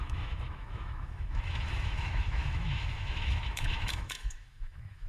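Airsoft pistol firing: three sharp shots in quick succession about three and a half seconds in, then two more near the end. Before the shots, wind buffets the microphone with a heavy rumble.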